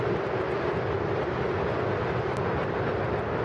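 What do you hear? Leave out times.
Heavy, steady roar of a dam spillway discharging: high-pressure water jets shooting from tunnel outlets in the canyon walls, colliding mid-valley to break their energy and crashing onto the riverbed.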